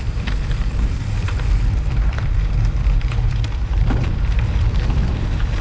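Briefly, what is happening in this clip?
Wind rumbling steadily on the microphone of a bicycle-mounted action camera while riding, with studded winter tyres crackling and clicking over a snowy road surface.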